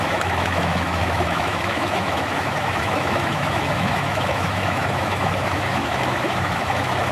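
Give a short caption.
Shallow river running steadily over rocks, a constant rush of water.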